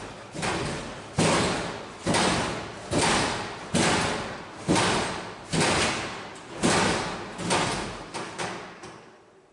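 A run of about a dozen loud, heavy bangs, roughly one a second, each ringing on with a long echo down a hard-walled corridor; the last few come closer together and fainter.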